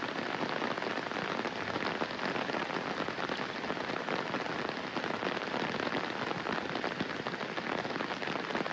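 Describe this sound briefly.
Heavy rain pouring down steadily in a dense, even hiss.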